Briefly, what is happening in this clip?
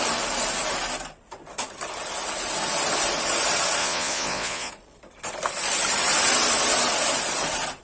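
Carriage of a punchcard knitting machine pushed back and forth across the needle bed, knitting rows.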